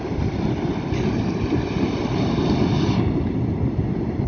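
Steady low rumble of wind on the microphone and sea surf, with a brighter hiss joining for about two seconds in the middle.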